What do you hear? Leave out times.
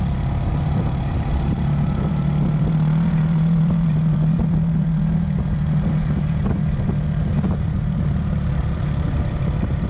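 An ATV engine running steadily at trail speed, heard close up from the machine itself, its pitch swelling slightly a few times.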